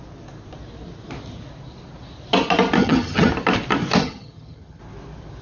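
A quick run of sharp knocks, about six or seven in under two seconds, from a glass baking dish full of cake batter being knocked against the counter.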